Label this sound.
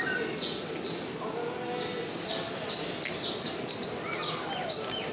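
animal calls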